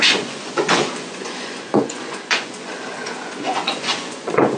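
Kitchen cupboard doors and drawers opening and closing: a string of short knocks and clicks, with sharper thumps about two seconds in and near the end.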